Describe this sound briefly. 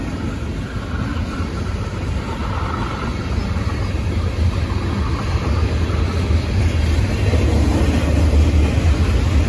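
CSX manifest freight train's cars rolling past.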